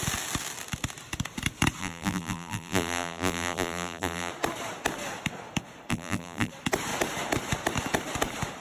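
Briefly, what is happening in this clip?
Backyard consumer fireworks going off.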